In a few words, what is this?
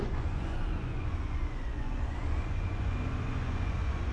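garbage truck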